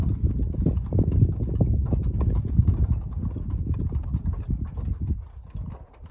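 Irregular crunching and clicking of rough volcanic rock, many small knocks close together over a low rumble, growing fainter near the end.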